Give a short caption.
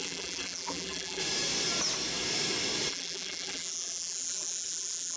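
Twin-spindle CNC wood router with automatic tool change running: steady high spindle whine over a hiss.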